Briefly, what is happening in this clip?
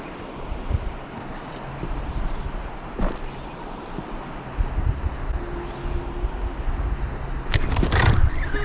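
River current and wind rumbling on the body-worn microphone, with a few light clicks from handling the rod and spinning reel.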